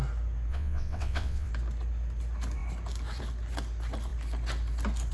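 Small, irregular clicks and taps of hands and a driver working the screws and push pins of a plastic engine splash shield, over a steady low hum.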